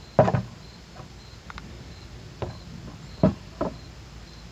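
Handling noise: a few light knocks and clicks as a Keystone Cricket rifle is set down on a wooden picnic table and an aluminium tripod shooting rest is picked up and adjusted. A double knock about half a second in is the loudest; single taps follow at irregular intervals.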